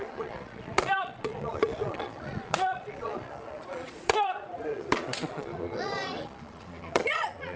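Wooden boards being broken by martial-arts kicks and strikes: a run of sharp wood cracks spread over several seconds, with spectators' voices and shouts in between.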